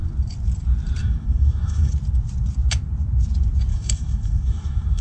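Small clicks and scrapes of brake pads being handled and seated in a motorcycle rear brake caliper, with a sharper click about three seconds in and another about a second later, over a steady low rumble.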